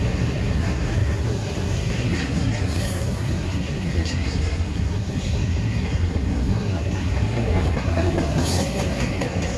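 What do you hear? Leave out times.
Double-stack intermodal container train rolling past at close range: a steady, loud rumble of steel wheels on rail. A few brief high-pitched wheel squeals cut in.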